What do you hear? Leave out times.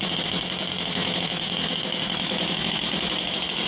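ASP .28 A II two-stroke nitro glow engine in a model airplane running steadily at constant speed with a high-pitched buzz, its propeller spinning, during break-in.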